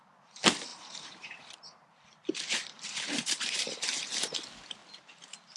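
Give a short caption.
Nylon stuff sacks of packed camping gear being handled.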